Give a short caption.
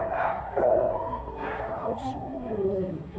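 A dog vocalizing in repeated short calls while its back is being stroked, a dog that is sensitive to being touched on the back.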